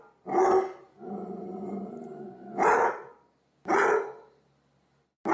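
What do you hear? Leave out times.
A Doberman barking, eight single deep barks spaced irregularly.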